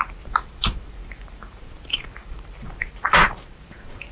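A cat crunching dry kibble, a scatter of irregular crisp crunches, with one much louder sharp noise about three and a half seconds in.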